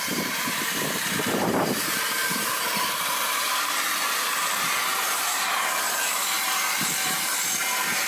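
A power tool grinding steadily without a break: a harsh, hissing abrasive noise with a faint whine through it.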